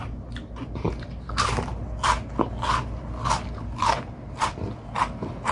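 A person chewing a crunchy ring-shaped snack close to the microphone: soft crunches at first, then louder, regular crunches about every half second.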